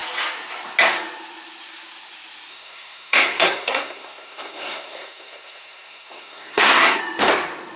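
A metal sheet pan being handled at a gas stove, with several sharp clanks and knocks. The loudest is a pair of clanks about six and a half seconds in, as the pan is set down on the cast-iron grates.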